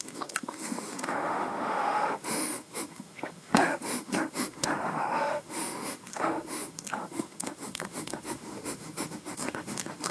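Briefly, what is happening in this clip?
Cat sniffing and licking at the sealed lid of a tray of pâté: quick irregular clicks throughout.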